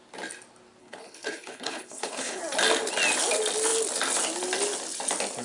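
Fisher-Price baby jumper rattling and clattering as the baby bounces in it: the frame, springs and toy tray clicking fast over and over, getting dense and loud from about one and a half seconds in and stopping near the end.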